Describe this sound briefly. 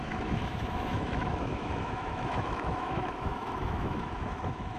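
Freebord wheels rolling and carving over asphalt: a steady rumble with a constant hum, swelling and easing as the rider carves, with wind buffeting the microphone.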